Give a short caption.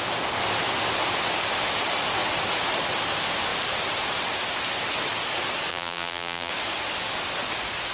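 Steady rain falling during a thunderstorm.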